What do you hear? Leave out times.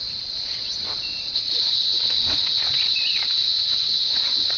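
Steady high-pitched drone of insects.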